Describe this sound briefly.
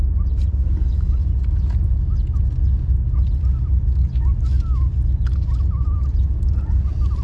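A loud, steady low rumble throughout.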